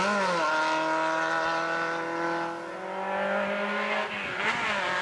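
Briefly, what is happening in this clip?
Škoda Favorit hillclimb race car's engine revving hard through the gears, its pitch climbing and dropping repeatedly with gear changes and corners.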